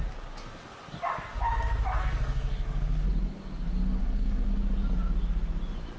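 A low, pulsing motor-vehicle engine rumble that comes in stretches and fades out near the end, with a dog barking twice about one and a half seconds in.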